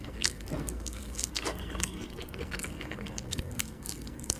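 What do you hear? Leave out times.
A person eating close to the microphone: chewing with frequent sharp, irregular bites, smacks and crunches, from a meal of roti, butter chicken, mutton curry and chicken fried rice with green chillies.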